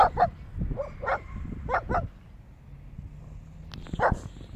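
Dog barking in a quick run of about seven short barks, then one more bark after a pause about four seconds in: alert barking at something it has spotted.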